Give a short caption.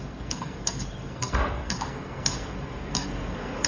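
Stainless-steel spoon and chopsticks clinking against a ceramic bowl while mixing jjajangmyeon noodles in black bean sauce.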